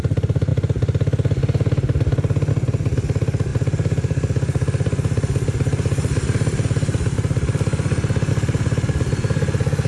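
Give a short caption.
ATV (quad bike) engine running steadily and loudly at low revs, with little change in pitch.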